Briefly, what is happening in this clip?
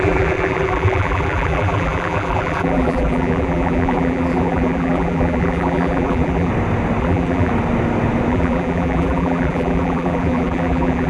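Steady heavy-vehicle engine noise on the street.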